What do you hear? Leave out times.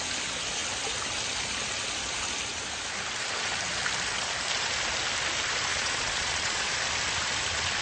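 Water running down a rocky garden stream and spilling over a small waterfall into a koi pond, a steady rushing trickle.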